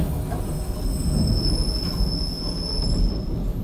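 SEPTA Broad Street Line subway car rolling along the track, heard from inside the car: a steady low rumble with a high, thin wheel squeal that sets in about half a second in and dies away near the end.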